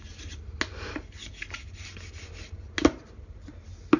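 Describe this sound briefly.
A wooden spoon rubbed back and forth over the back of a sheet of paper on an inked printing plate, hand-burnishing a monoprint without a press.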